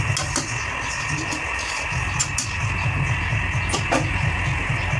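Metal spatula stirring laing in an aluminium wok, clinking and scraping against the pan a few times over a steady low hiss.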